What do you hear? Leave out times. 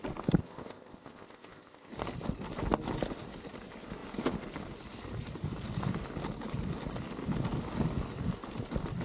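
Mountain bike rolling over a rough trail: tyres crunching over stones, with irregular knocks and rattles.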